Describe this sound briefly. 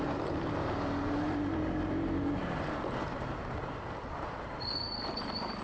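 Riding noise on a two-wheeler: engine and wind rush on the rider's microphone.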